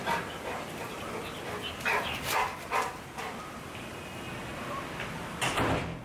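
A dog barking, several short barks in three groups.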